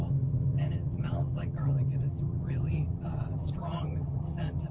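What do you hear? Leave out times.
Steady low drone of a truck driving, heard inside the cab, with a woman talking over it.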